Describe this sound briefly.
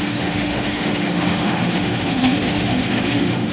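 Duck wings being cooked and handled in metal cookware: a dense, fine crackle with clinks of metal.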